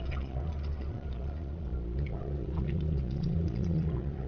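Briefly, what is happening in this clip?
Small splashes and drips of water as a live duckling, dangled from a bamboo pole as snakehead bait, paddles at the surface.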